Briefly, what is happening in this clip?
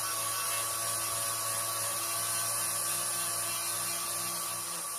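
Angle grinder fitted with a wire brush running steadily against a clamped forged steel blade, scouring off rust and forge scale.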